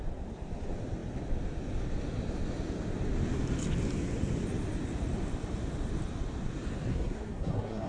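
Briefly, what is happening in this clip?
Waves breaking on a sand beach, with wind buffeting the microphone.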